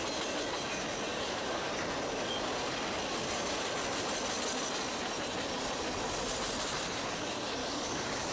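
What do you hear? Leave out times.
Triple Crown RoadRailer train rolling past at a steady speed: the trailers ride on rail bogies, and their steel wheels on the rail make a continuous loud rumble with clickety-clack, unchanged throughout.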